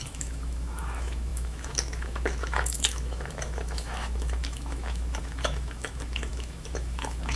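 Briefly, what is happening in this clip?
Close-miked chewing of a mouthful of creamy Alfredo spaghetti, with irregular sharp mouth clicks, over a low steady hum.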